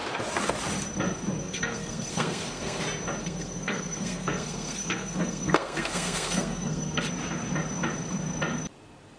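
Workroom noise in a bakery: a steady machine hum with a thin high whine, under repeated clatter and knocks. It cuts off abruptly near the end, leaving a faint hiss.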